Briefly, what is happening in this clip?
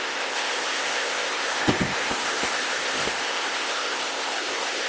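Steady rush of sea surf and wind, with a few brief low buffets of wind on the microphone.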